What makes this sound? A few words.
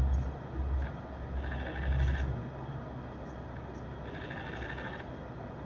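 rumble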